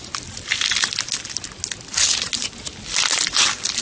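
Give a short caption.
Slime packed with clear beads being squeezed and kneaded by fingers, giving irregular waves of crackling and popping.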